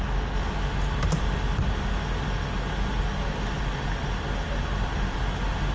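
Computer mouse clicks: a close pair a little over a second in and a single click shortly after, over a steady low room hum.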